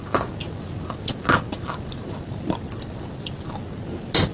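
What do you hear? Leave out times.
Close-miked biting and chewing of brittle grey slate-like mineral pieces.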